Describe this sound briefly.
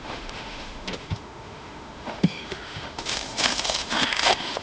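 Shallow stream trickling, with splashing and pouring as water is scooped with a plastic bottle and tipped into a metal camping kettle.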